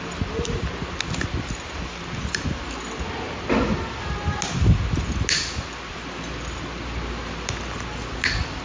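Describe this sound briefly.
Metal blade paring a thick, fungus-infected toenail.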